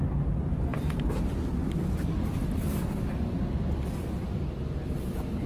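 Steady low rumble with a faint hum running under it, and a couple of faint clicks.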